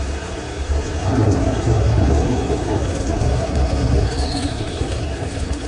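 Tormach Slant-Pro CNC lathe turning an aluminium part dry, the spindle and tool cutting steadily with a mechanical hum that grows louder about a second in. Over the last two seconds a whine falls steadily in pitch.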